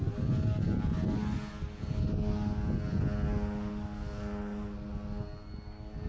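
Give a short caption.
Radio-controlled model airplane's engine and propeller droning overhead.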